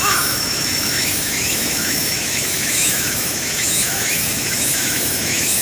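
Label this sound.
crow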